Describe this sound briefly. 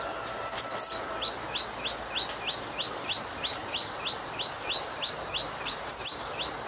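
Birds chirping faintly.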